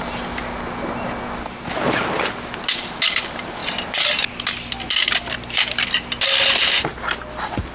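Camping tent being taken down: its poles click and clack as they are handled and folded, with bursts of rustling from the tent fabric. This is mostly from about two and a half seconds in, the loudest bursts near the middle and near the end.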